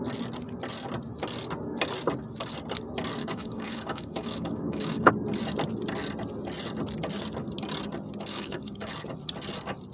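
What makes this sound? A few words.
ratchet wrench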